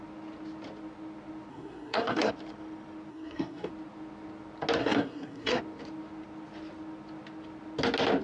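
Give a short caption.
Plastic trays of an Ezidri food dehydrator being set down one onto another.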